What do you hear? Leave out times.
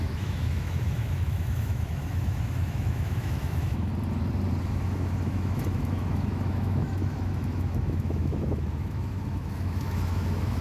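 Steady low engine drone and road noise of a tuk-tuk in motion, heard from its passenger seat.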